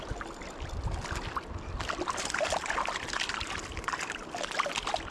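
Water splashing and sloshing in a shallow river over the steady flow of the current, getting busier and louder about one and a half seconds in, as a small hooked trout is fought and brought to hand.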